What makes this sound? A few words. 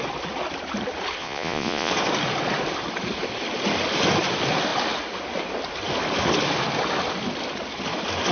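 water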